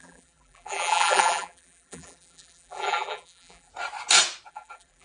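Brass pocket-watch case rings handled on a hard bench: short bouts of metal rubbing and scraping, with one sharp metallic click about four seconds in.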